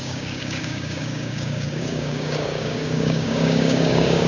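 A motorcycle engine running steadily, growing louder over the second half, with a few faint clicks.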